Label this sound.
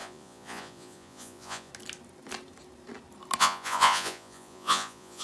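chalk chewing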